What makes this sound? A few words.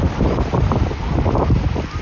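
wind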